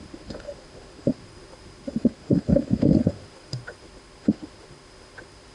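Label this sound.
underwater knocks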